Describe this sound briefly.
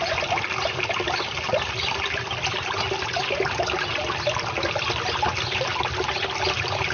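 Water trickling and splashing steadily into a small fish pond, a continuous patter of falling water with no pause.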